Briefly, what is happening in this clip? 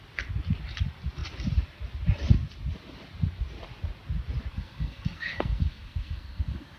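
Wooden stakes being pounded into the ground.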